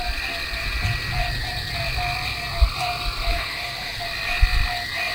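Frogs calling: a short croak repeating evenly about three times a second, over a steady high hiss and some low rumbling.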